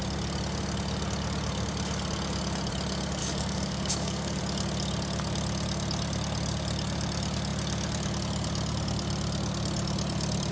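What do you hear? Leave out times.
1951 McCormick-Deering W-4 tractor's four-cylinder engine idling steadily.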